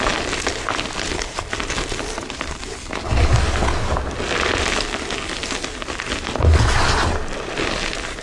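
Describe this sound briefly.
Hands squeezing and sifting crushed, dyed Chalklate gym chalk.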